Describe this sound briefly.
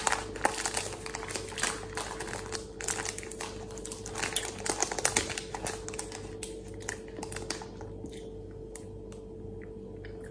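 Gold foil wrapper of a Cadbury Old Gold Caramel bar crinkling and crackling as it is peeled open by hand.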